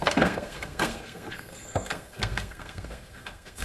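Footsteps and irregular thuds of people walking out through a doorway, with a low bump about halfway through.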